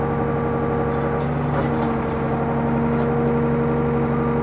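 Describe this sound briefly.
Old backhoe's engine running steadily under load.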